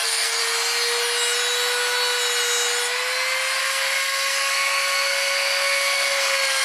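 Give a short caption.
INGCO mini die grinder (rotary tool) cutting through a 5 mm iron nail with a small cut-off disc: a steady high motor whine over the hiss of the disc grinding into the metal. The pitch sags and recovers several times as the cut loads the motor.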